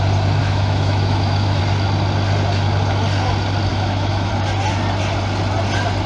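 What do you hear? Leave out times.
Heavy diesel truck with a refrigerated semi-trailer running with a steady low hum at low revs while it manoeuvres.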